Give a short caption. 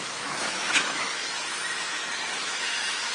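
Steady outdoor background hiss from a canal-side worksite where a Shinkansen car is being loaded onto a barge.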